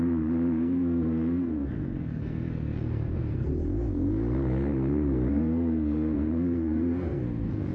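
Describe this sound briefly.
Motocross bike engine revving up and down as the throttle is worked over sand.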